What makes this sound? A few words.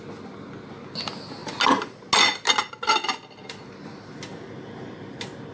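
cooking pot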